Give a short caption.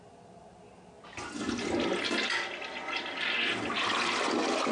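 2010 Contrac Cody toilet flushing.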